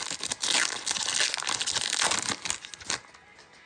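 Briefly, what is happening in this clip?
Plastic foil wrapper of an Upper Deck hockey card pack being crinkled and torn open by hand, with several sharp louder crackles.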